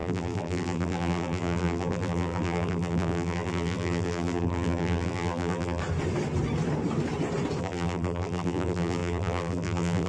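Twin-shaft shredder's toothed cutter discs crushing and tearing a painted sheet-steel object with a tubular frame. A continuous grinding crunch of bending, tearing metal runs over the steady hum of the drive, with scattered sharp cracks.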